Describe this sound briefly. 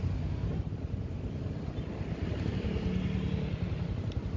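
Motor scooter engine running at a steady pace while riding along a street, with a low, steady rumble of wind on the microphone.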